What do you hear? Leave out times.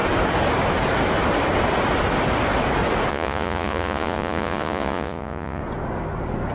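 Shallow river running over rocky rapids, a steady rushing of water.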